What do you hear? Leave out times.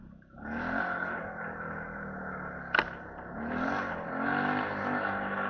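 TGB 550 quad bike's engine running under throttle.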